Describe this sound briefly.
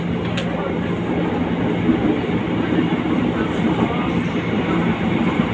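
Electric commuter train running, heard from inside the carriage: a steady rumble of wheels on rail under a constant low hum.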